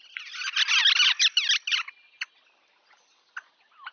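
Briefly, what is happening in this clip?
Rosella calls.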